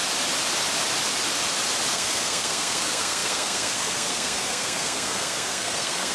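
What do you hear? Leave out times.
Water rushing steadily over rocks in a cascading stream below a waterfall, a constant even rush with no breaks.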